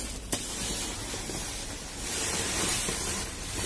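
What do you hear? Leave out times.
Woven sugar sack and large plastic bag rustling and crinkling as the sack is cut open and handled, with a few sharp clicks.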